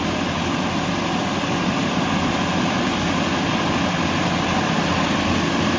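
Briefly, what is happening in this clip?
Diesel engine of a mobile wood chipper-shredder running steadily.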